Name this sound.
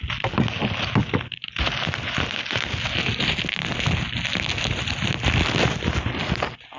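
bubble wrap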